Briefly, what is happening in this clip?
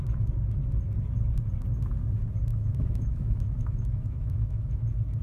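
Car driving on a gravel road, heard from inside the cabin: a steady low rumble of engine and tyres, with faint scattered ticks.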